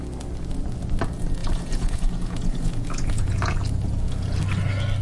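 Cooking sounds at a stove: liquid poured and dripping into a frying pan, with a few sharp clinks of utensils against pans.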